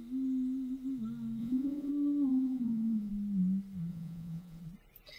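A woman humming with her mouth closed in one long unbroken hum. It wanders slowly up and down in pitch like a loose tune, then tails off about five seconds in.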